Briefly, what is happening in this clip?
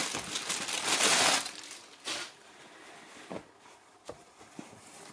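Clear plastic polybag crinkling loudly as hands open it and pull out a folded T-shirt.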